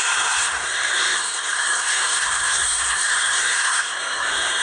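Small handheld electric rotary tool with a sanding drum whining as it grinds down the plastic diving lip of a fishing lure, its pitch wavering up and down as the drum works against the plastic.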